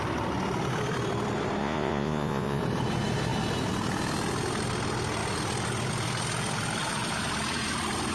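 Class 37 diesel-electric locomotive, its English Electric V12 engine running at a steady note as the locomotive-hauled train pulls out and draws away.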